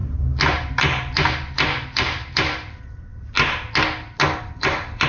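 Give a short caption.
Hammer blows on a socket and extension bar, driving a new freeze plug into its bore in the engine block. There is a single blow.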